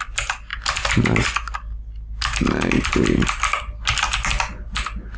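Typing on a computer keyboard: quick keystrokes in short runs with brief pauses between them.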